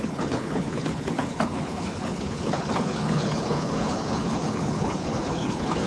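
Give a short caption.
Ride-on miniature railway train rolling along its track: a steady rumble of the cars' wheels on the rails, with a few sharp clicks.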